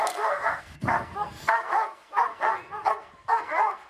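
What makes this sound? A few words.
dog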